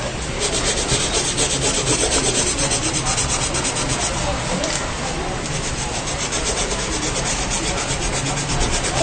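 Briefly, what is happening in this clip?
Colored pencil scratching faintly across a coloring book page in runs of quick strokes, with short pauses between them.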